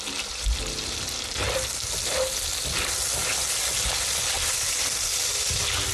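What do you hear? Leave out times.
Diced sausage sizzling in hot oil in a stainless steel pan.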